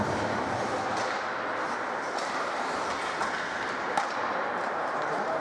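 Ice hockey play: a steady rush of skates scraping the ice under general arena noise, with a few sharp clacks of sticks on the puck.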